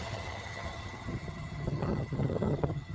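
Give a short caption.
Freight train running through a station.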